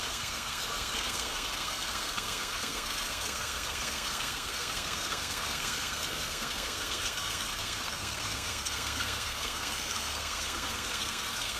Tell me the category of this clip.
Soundscapes > Nature